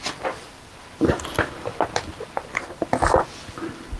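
A sheet of paper rustling and crinkling as it is handled and passed over, in scattered short crackles and ticks, busiest in the middle.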